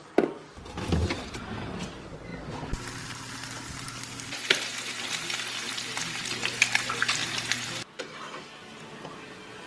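Eggs frying in a pan on the stove: a dense crackling sizzle full of small pops, after a few knocks at the start. The sizzle cuts off suddenly about eight seconds in, leaving a softer steady hiss.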